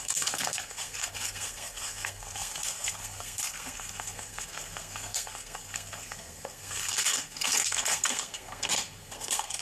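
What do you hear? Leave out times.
A plastic packet of grated parmesan crinkling in short bursts as the cheese is shaken out, with a few sharp clicks between.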